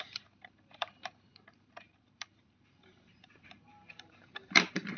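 Scattered small plastic clicks and taps as a flat ribbon cable is worked into its connector on a robot vacuum's circuit board, with a quick cluster of louder clicks near the end.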